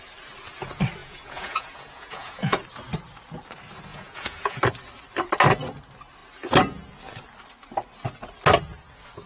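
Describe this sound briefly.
Hands-on work noise: scattered clicks, knocks and rustling as gloved hands handle plastic hoses and a plastic cover.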